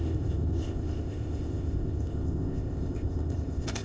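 Steady low rumble of vehicle noise heard inside a car, with a few faint clicks from the rattan bag being handled.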